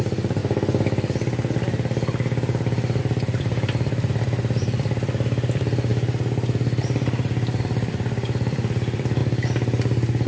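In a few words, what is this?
engine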